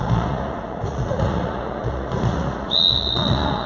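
A volleyball bounced on a wooden gym floor, thudding about twice a second. About three seconds in, one long referee's whistle blast sounds, the signal to serve.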